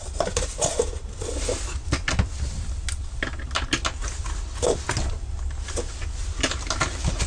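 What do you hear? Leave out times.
Light handling of a hard plastic dishwasher control panel.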